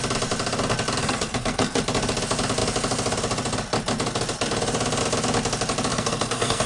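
Halyard winch hauling in the mainsail halyard, its ratchet clicking in a fast, steady clatter as the sail is hoisted.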